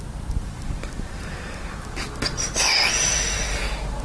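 A person's heavy breath out, a sigh, about three seconds in, fading over about a second, with a few faint clicks from handling the device before it.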